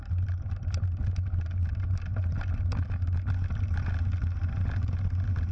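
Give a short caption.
Steady low wind rumble on a bike-mounted camera's microphone.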